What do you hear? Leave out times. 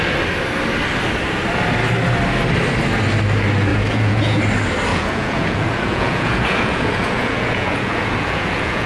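Busy city-street traffic noise with buses and cars running on the road beside the sidewalk, plus voices of passersby.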